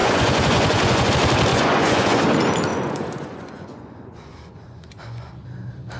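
Two automatic rifles firing long, rapid, continuous bursts for about three seconds, then stopping, with a brief high ringing as the fire dies away. Faint scattered knocks follow.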